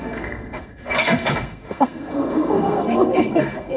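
Indistinct speech that the recogniser could not make out, with a brief lull about a second in.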